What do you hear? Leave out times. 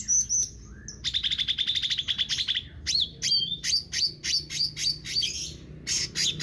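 A caged meranti, a green leafbird, singing at full volume.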